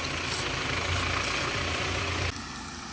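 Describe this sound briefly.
Mahindra off-road jeep engines running at low speed as the jeeps crawl up a rocky dirt trail.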